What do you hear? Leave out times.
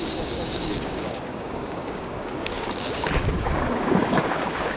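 River water flowing and splashing close to the microphone, with wind noise and scattered short knocks and rustles.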